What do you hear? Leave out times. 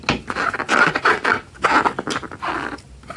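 A slime-filled rubber water balloon being handled, the rubber squeaking and rustling in short bursts.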